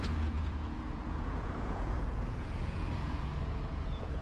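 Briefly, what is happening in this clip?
Road traffic.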